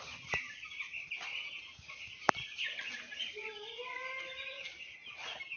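A flock of ten-day-old broiler chicks peeping all together in a dense, high chatter, with an occasional sharp click.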